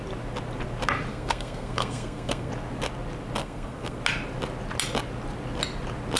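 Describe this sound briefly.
Metal spoon clinking against a small stainless-steel bowl as someone eats from it: a scatter of short, sharp clinks over a steady low hum.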